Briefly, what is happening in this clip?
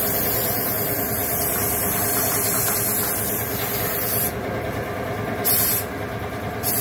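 Gravity-feed paint spray gun hissing as it sprays paint onto a car door, the hiss stopping briefly several times. Under it runs a steady mechanical hum, with a few sharp clicks.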